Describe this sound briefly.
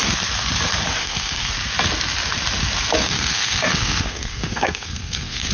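Lamb, onion and green bell pepper sizzling quietly in a cast iron skillet while a wooden spatula stirs and scrapes through them, with scattered sharp ticks.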